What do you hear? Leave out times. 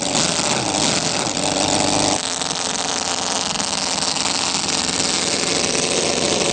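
Scale V16 engine of a 1:3-size Auto Union Type C replica running, a sixteen-cylinder single-overhead-cam engine without a supercharger.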